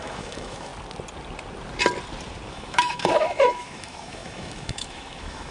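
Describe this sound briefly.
A steel slotted ladle stirring raw chicken pieces in an aluminium pot, mixing in salt and turmeric; the ladle knocks and scrapes against the pot a few times, each with a short metallic ring, over a steady background hiss.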